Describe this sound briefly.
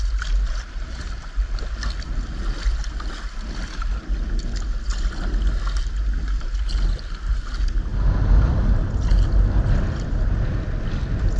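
Sea kayak paddle strokes: water splashing and dripping off the blades and lapping along the hull.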